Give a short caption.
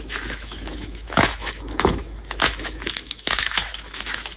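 Pasted gym chalk blocks being snapped and crushed by hand, giving irregular sharp crunches and cracks as the hard chalk breaks into chunks and powder.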